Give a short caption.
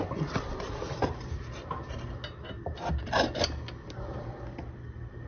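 Short, intermittent scraping and rubbing as the grinding jig is handled and adjusted by hand.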